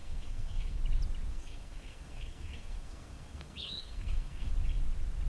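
Low, gusty wind rumble on the microphone, with small birds chirping faintly and repeatedly in the background.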